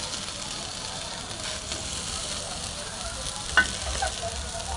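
Beef sizzling on a charcoal grill, a steady hiss, with a sharp metallic clink a little under four seconds in.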